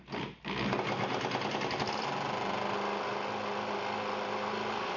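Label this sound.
lawn mower engine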